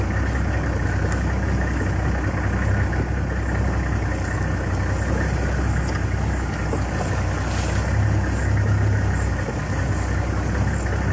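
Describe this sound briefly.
Safari game-drive vehicle's engine running steadily, a low drone heard from on board as the vehicle moves.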